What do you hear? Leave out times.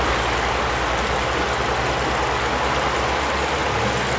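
A river flowing past, a steady rush of moving water.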